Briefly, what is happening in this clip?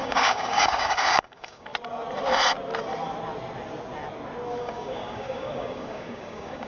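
Crowd hubbub of many voices in a large indoor arena.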